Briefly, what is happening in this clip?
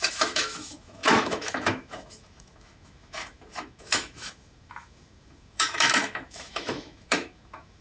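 Hard plastic engine shroud being fitted by hand onto a snowblower engine: irregular knocks, clicks and short scrapes of plastic against the engine and frame, with no engine running.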